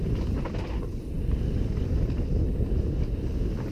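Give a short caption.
Downhill mountain bike ridden fast over a rough dirt trail, heard from an on-board camera: a constant loud rumble of wind buffeting the microphone and tyres on dirt, with frequent knocks and rattles of the bike over bumps.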